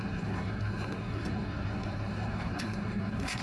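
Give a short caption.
Tow vehicle engine idling steadily.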